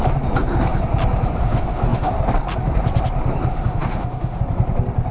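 Yamaha R15 V3's 155 cc single-cylinder engine running at low speed as the motorcycle rolls slowly along, easing off and settling as the bike comes to a stop in the last couple of seconds.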